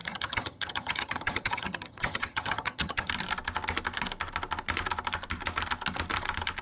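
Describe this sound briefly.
Fast typing on an Apple IIgs keyboard with tactile, non-clicky SMK switches.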